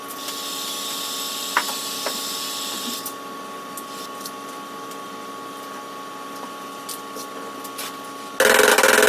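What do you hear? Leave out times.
Several short runs of loud, rapid clattering taps from dent-repair tools working an aluminium car bonnet, in three groups.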